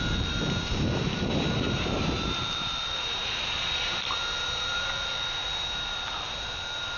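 Blade mCP X micro RC helicopter's electric motors and rotors giving a steady high-pitched whine. A gusty wind rumble on the microphone stops suddenly about two and a half seconds in, and there is a small click near the middle.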